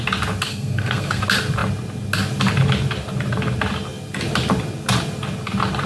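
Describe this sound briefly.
Computer keyboard typing in quick irregular runs of keystrokes with short pauses between them, over a faint steady hum.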